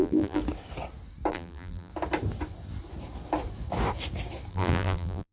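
Scattered light clicks and taps of a tool working a screw on a water heater's sheet-metal jacket while a ground wire's terminal is fitted under it.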